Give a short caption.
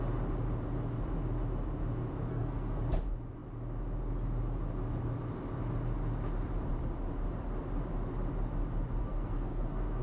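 Massey Ferguson 8470 tractor's diesel engine running steadily, driving a Meyer silage bagger through its 1000 PTO shaft, with several sharp knocks and clanks from the machinery.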